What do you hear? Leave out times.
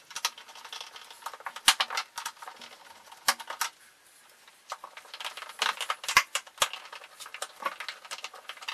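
Hand screwdriver turning the screws that fix a new evaporator cover to the back wall of a fridge, giving rapid clicking and rattling in bursts with short pauses.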